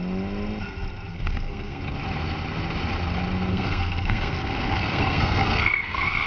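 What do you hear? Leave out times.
Nissan 240SX's turbocharged SR20DET four-cylinder engine revving up through the gears.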